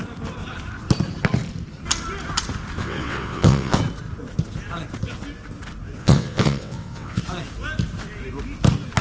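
Footballs being kicked in close-range shooting drills: four pairs of sharp thuds about two to three seconds apart, each kick followed a fraction of a second later by a second thud as the ball is met by the goalkeeper or lands, with one lone thud between the first two pairs. Faint voices can be heard between the thuds.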